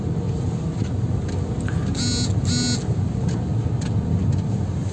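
Cabin of a 2010 Toyota Yaris driving slowly over paving blocks: a steady low rumble of tyres and engine, with no creaking from the door seals, which have just been wiped with engine oil. Two short beeps sound a little past the middle.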